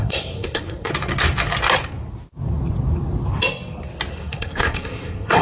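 Precision Instruments split-beam torque wrench and socket working on wheel nuts as each nut is brought to torque. A run of sharp metallic clicks, several in quick clusters, mixing the wrench's click-out with the socket clinking onto the nuts.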